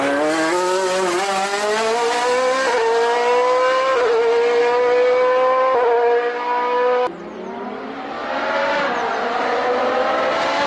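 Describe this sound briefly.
Several racing cars run at full throttle, one after another.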